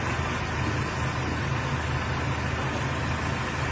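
Heavy diesel engine idling steadily: a constant low hum with a hiss of site noise over it.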